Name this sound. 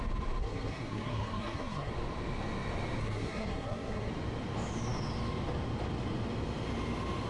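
train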